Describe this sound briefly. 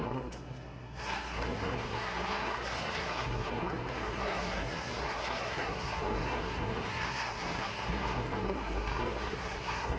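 Commercial pre-rinse spray nozzle blasting water onto a stainless steel hotel pan, a loud, steady rushing spray.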